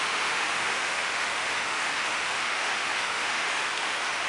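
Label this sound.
noise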